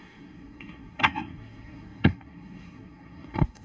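Three sharp knocks about a second apart as the round air filter element is handled and lifted off its stud in its sheet-metal housing.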